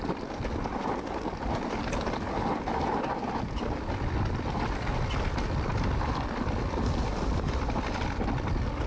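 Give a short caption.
Wind buffeting the microphone over the rattle and crunch of an e-bike riding fast over a rough, rocky trail, with many short knocks from the bike jolting over the ground.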